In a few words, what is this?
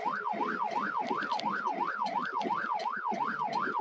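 siren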